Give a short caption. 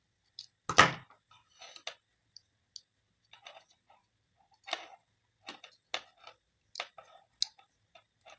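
Pliers and wire being handled while an insulating sleeve is worked onto a soldered wire joint: scattered small clicks and rustles.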